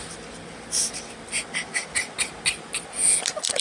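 Light scratching ticks, about two a second, then three sharp clicks in quick succession near the end.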